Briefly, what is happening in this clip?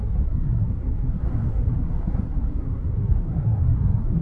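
Steady low rumble of road and wind noise inside a car cruising at about 110 km/h, heard through a dashcam's microphone.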